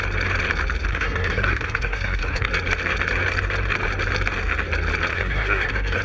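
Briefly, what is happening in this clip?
Go-kart's small four-stroke engine running under way, its revs rising and easing in steps.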